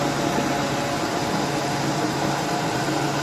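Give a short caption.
Steady engine and road noise of a car on the move.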